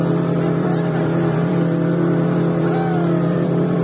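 Speedboat engine running steadily at cruising speed, a constant drone over the rush of water churning along the hull and wake.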